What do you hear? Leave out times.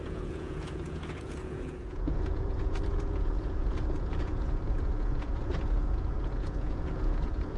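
Four-wheel-drive vehicle's engine running as it drives slowly over a rutted mud track, with scattered knocks and rattles from the rough surface.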